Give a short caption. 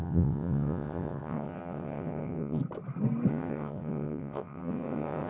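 Car driving slowly, heard from inside the cabin: steady engine and road noise, with a few sharp clicks and some brief gliding tones.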